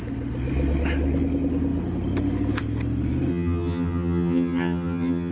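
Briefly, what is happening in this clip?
A motor vehicle's engine drives past close by.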